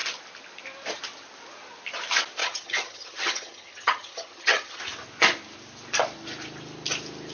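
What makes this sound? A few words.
water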